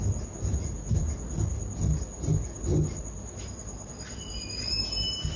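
A cricket trilling steadily at a high pitch, with soft dull knocks and rustles from handling cloth through the first three seconds or so. The strongest knock comes about three seconds in.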